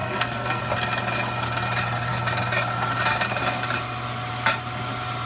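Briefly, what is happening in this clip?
Angel twin-gear juicer's motor running with a steady hum as it presses a carrot.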